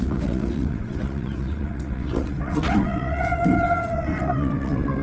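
Shamo rooster crowing: one long drawn-out crow starting about two and a half seconds in, its pitch sinking slightly, cut off suddenly at the end.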